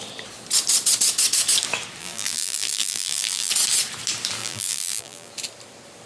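Aerosol spray-paint can spraying: a quick run of short spurts about half a second in, then a steady hiss for about a second and a half, and one last short spray near the end.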